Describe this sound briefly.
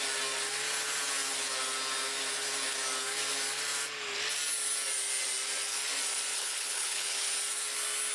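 Electric angle grinder with a grinding disc dressing down weld seams on a steel truck tailgate: a steady high-pitched motor whine over the scrape of the disc on metal.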